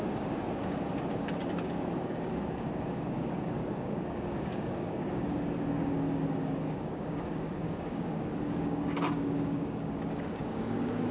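Dodge Ram pickup driving, heard from inside the cab: a steady drone of engine and tyre noise, with a few light clicks. No grinding comes from the front axle, which the owner credits to a new track bar.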